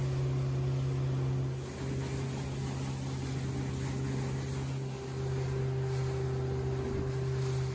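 Small fishing boat's outboard motor running steadily at speed through choppy water, with water rushing and spraying past the hull. The engine note and level dip briefly twice as the boat meets the waves.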